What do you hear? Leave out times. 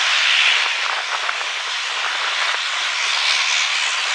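Dornier 228's twin turboprop engines running as the aircraft taxis.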